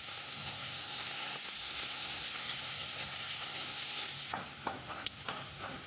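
Raw chopped onions sizzling loudly in hot oil in a non-stick frying pan. About four and a half seconds in, the sizzle drops and a wooden spatula stirs the onions, with short scraping strokes against the pan.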